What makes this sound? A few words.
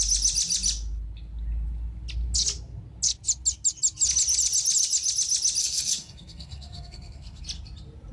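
nuthatch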